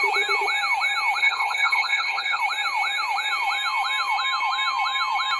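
Several NOAA weather alert radios sounding their alarms together for a severe thunderstorm warning. A siren-like rising sweep repeats about three times a second over steady high warning tones, with a short low pulsing at the start. The sweep stops near the end, leaving a steady tone.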